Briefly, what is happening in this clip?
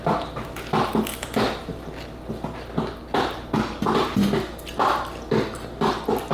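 Close-miked mouth sounds of someone eating cooked frog legs.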